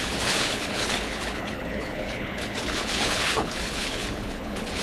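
Thin plastic bag rustling and crinkling in irregular surges as it is handled and pulled back off a pan of proofed bread dough.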